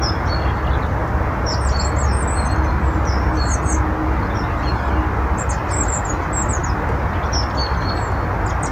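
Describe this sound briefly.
Small songbirds chirping and calling in quick, high notes throughout, over a steady outdoor background hiss.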